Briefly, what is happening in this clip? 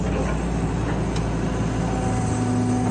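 Tracked excavator's diesel engine running steadily while the machine travels carrying a log.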